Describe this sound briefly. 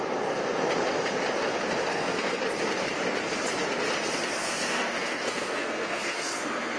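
Freight train crossing a steel truss bridge.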